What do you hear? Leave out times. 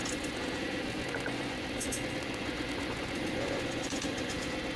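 A steady low hum runs under a few faint, scattered clicks and taps as batter is scooped from a ceramic bowl with a silicone spatula into a paper baking cup.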